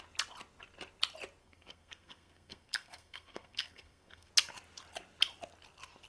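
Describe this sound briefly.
A person chewing and biting food close to the microphone: crisp crunches and wet mouth clicks, many short sharp snaps in an irregular stream.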